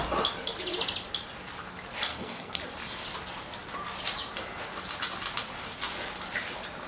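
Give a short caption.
French bulldog puppies eating dry kibble from a stainless-steel feeding dish and moving about on tiles: an irregular patter of clicks and crackles from crunching kibble, pellets knocking against the metal dish and claws on the tiles.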